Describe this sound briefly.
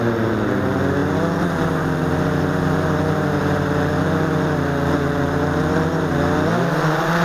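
Blade 350 QX quadcopter's four electric motors and propellers, recorded from a camera mounted on the airframe: a loud, steady buzzing whine with many overtones.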